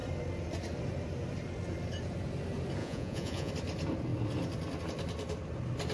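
Diesel engine of a JCB backhoe loader running steadily under load while digging, with short bursts of rapid rattling a few times, loudest near the middle and near the end.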